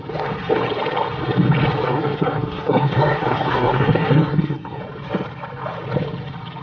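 Shallow muddy water splashing and sloshing in irregular strokes as a person wades through it and works at the bank by hand, quieter after about four and a half seconds.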